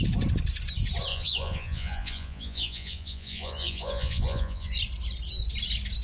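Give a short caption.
Eurasian siskins twittering with rapid high chirps.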